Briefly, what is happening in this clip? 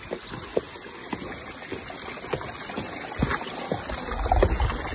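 Water sloshing and splashing with scattered light knocks, growing louder toward the latter part.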